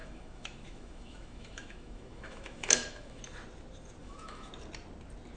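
Light plastic clicks and rustle from an engine wiring harness being handled and its connectors fitted, with one sharper click about two and a half seconds in.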